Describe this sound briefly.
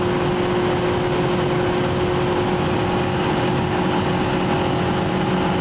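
Opel Calibra's engine and road noise heard from inside the cabin while cruising, the engine's hum holding a nearly steady pitch.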